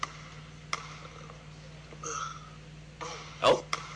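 A basketball bouncing twice on an indoor court floor, two sharp knocks in the first second, over a steady low hum. A short, loud vocal burst comes near the end.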